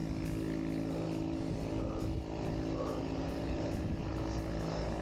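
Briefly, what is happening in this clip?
Wind rushing over the helmet or handlebar camera's microphone during a road-bike ride at speed, a steady low rumble.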